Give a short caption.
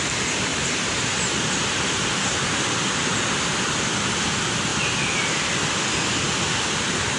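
Forest ambience.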